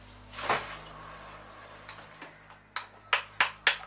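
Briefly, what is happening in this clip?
A freshly cast hammer being freed from its mold: scraping and rattling as it is pulled out.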